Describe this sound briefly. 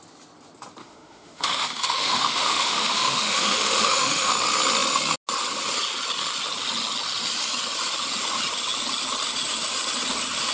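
A few faint clicks.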